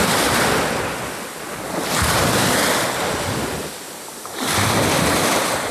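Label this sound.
sea waves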